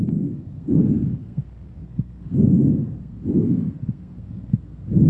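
Bronchovesicular breath sounds heard through a stethoscope on a healthy chest: about three breaths, each a soft, low inspiratory rush followed by an expiratory rush of about equal length. Faint heartbeat thuds fall between the breaths.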